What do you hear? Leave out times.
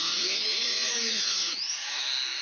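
Hand-held rotary tool (bormashina) spinning a small cut-off disc against a hard-alloy (carbide) plate clamped in a vise: a steady high motor whine whose pitch wavers up and down as the disc bites.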